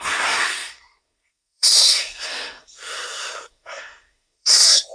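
A person's hard, forceful breathing while straining through hamstring curl reps: a run of noisy breaths, with two sharp, loud exhales about two seconds and about five seconds in.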